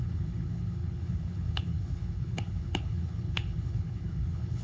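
Plastic stylus tip tapping and clicking on a tablet's glass screen while writing and circling, a handful of sharp separate taps mostly in the second half, over a steady low hum.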